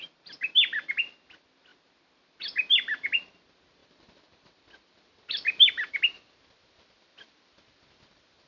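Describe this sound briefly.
A bulbul singing.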